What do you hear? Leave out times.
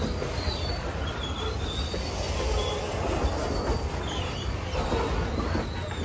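Freight train of boxcars and container cars rolling past close by: a loud, steady rumble of steel wheels on the rails.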